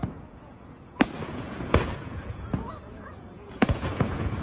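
Aerial firework shells bursting in the sky: three loud bangs, about a second in, about two seconds in and near the end, with fainter pops between.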